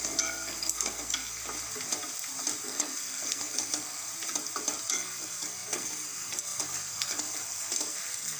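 Chopped onions, curry leaves, green chillies and roasted peanuts sizzling in hot oil in a steel kadhai, stirred with a wooden spatula. The spatula makes many short scrapes and taps against the pan, with a sharper knock near the end.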